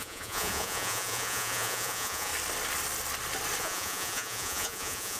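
Green peas sizzling in hot oil with fried onions in a steel wok over a small gas-cylinder stove, a steady sizzle that starts about half a second in, with a steady low hum underneath.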